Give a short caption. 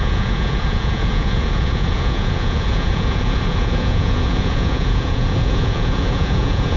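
Steady jet engine noise and rushing air from a camera mounted on a Blue Angels F/A-18 Super Hornet in close formation flight. The noise is even and heavy in the low end, with a few faint steady tones above it.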